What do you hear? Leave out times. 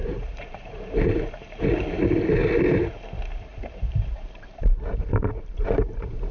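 Muffled underwater water noise against a camera housing mounted on a speargun.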